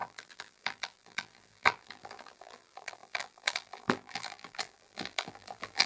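Irregular clicks and taps of hard plastic: a steam iron's plastic housing parts being handled and pulled apart, with small screws and tools set down on a wooden workbench.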